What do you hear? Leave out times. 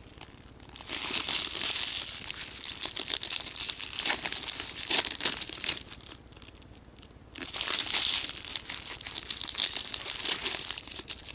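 Foil trading-card pack wrappers being torn open and crumpled by hand: a string of sharp crinkles and rips, with two short pauses.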